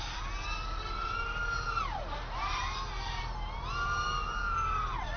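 Brushless motors of an FPV racing quadcopter whining in flight, several pitches climbing and holding, then dropping sharply twice as the throttle is cut, about two seconds in and again near the end, over a low steady hum.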